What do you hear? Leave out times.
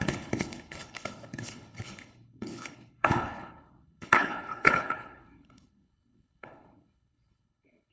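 Broken slate pencil pieces and scrapings being stirred and scooped in a plastic tub.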